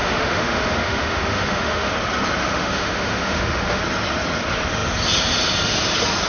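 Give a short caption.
Heavy-haul tractor unit and its long multi-axle trailer carrying an oversized tank rolling slowly past, the engine and tyre noise fading gradually as it moves away.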